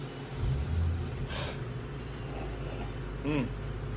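A low rumble starts about half a second in and keeps going. Over it, a person tasting beer takes a short breath about one and a half seconds in and gives an appreciative 'hmm' near the end.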